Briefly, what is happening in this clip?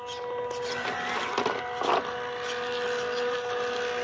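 Electric drive motor and gearbox of an FMS Chevrolet K10 RC mini crawler whining at a steady pitch as it crawls, with a few sharp knocks as the tyres and chassis bump over tree bark.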